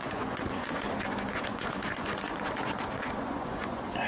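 Irregular clicking and crinkling handling noise from a handheld camera being moved about and swung around.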